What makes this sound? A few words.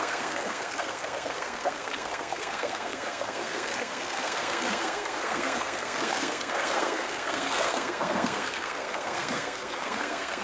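stream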